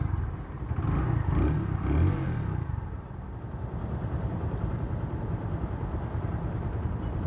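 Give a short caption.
Kawasaki W175's single-cylinder engine running as the bike is ridden at low speed.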